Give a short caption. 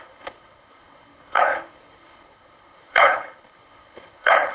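A white plastic knife chopping a log of mashed-potato and corn-starch dough into short pieces on a silicone baking mat.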